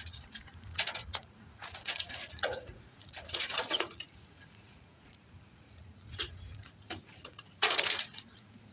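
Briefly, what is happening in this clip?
Seeds rattling, clicking and crunching as a small flock of American goldfinches peck and rummage through a tray of mixed seed close to the microphone, in irregular bursts.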